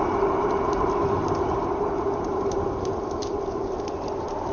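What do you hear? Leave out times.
A large open fire burning: a steady rushing noise with scattered sharp crackles, over a faint steady held tone.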